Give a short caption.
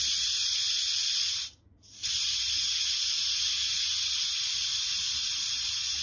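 Green gas hissing from a can's nozzle pressed into a WE Tech 1911 gas blowback magazine's fill valve: a few short spurts.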